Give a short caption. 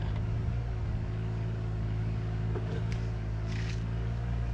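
Yanmar SV17 mini excavator's three-cylinder diesel engine running steadily while it digs, its pitch dipping and recovering briefly with the hydraulic load.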